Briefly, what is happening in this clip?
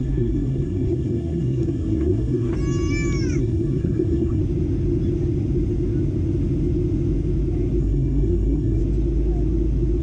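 Steady, loud cabin noise of a Boeing 737-800 in flight, the rumble of its CFM56 engines and the rush of air along the fuselage. A few brief high-pitched calls rise above it.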